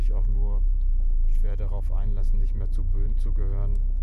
Driving a dirt road along the motorway, which so Rudi and Stefan cuts the shallow valley of Weetfeld two parts; two different communal areas and developments. The residents on the Bönen side of the motorway have not been very active against industrial developments on their side…
Wir fahren entlang der Autobahn auf einer unbefässtigten Strasse…
“Citizen Association Against the Destruction of the Weetfeld Environment”
(Bürgergemeinschaft gegen die Zerstörung der Weetfelder Landschaft)
Germany, 28 November, ~18:00